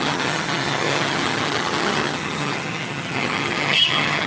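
Steady road-traffic noise: vehicle engines and road hum, with a short high-pitched tone about three and a half seconds in.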